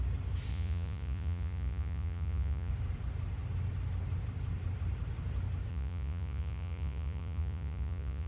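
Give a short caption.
Freight train of boxcars rolling across a grade crossing, a steady low rumble heard muffled from inside a car.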